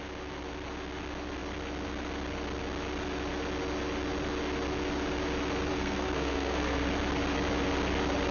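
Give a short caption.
A steady drone.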